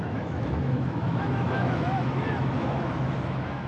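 The engine of a heavy armoured police vehicle, a Casspir, running steadily as it drives past, with faint voices in the background.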